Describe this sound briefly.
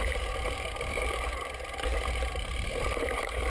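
Mountain bike ridden over a dry dirt and gravel singletrack, heard through a handlebar-mounted GoPro housing. There is a continuous rumble of tyres and frame vibration, with frequent small rattles and knocks as the bike bounces over the rough ground.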